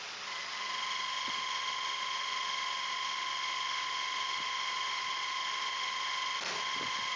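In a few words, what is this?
machine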